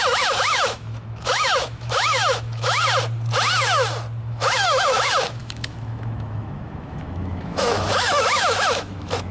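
Husqvarna T540i XP battery-powered top-handle chainsaw cutting in short bursts. The electric motor's whine dips and rises again with each bite of the chain into the wood. About six bursts come in quick succession, then a pause of about two seconds, then more bursts near the end.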